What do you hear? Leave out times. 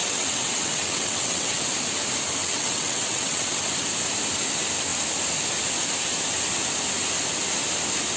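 Steady, unbroken rush of water from a spring in flood after heavy rain, flowing hard and without a pause.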